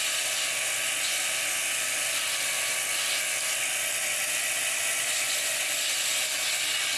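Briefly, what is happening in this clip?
Jeweler's lathe running with a steady small-motor whine whose pitch wavers slightly, while a hand graver cuts the spinning brass stock.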